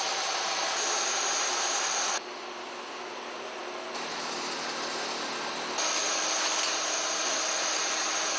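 Steady machine drone and hiss of brewery equipment running. It turns quieter and changes tone about two and a half seconds in, then comes back up about five and a half seconds in, with a couple of faint ticks near the end.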